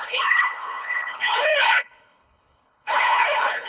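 Voices speaking or calling out, cut off about two seconds in by roughly a second of near silence, then starting again loudly.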